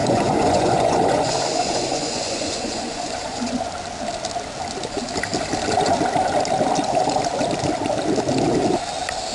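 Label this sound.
underwater water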